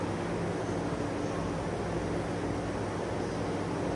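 Steady mechanical hum with an even rushing noise over it, unchanging throughout.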